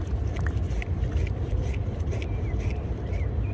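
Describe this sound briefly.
Outdoor ambience.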